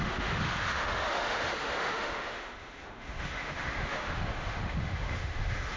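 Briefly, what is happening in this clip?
Skis sliding and scraping over slushy snow while wind rushes over the microphone.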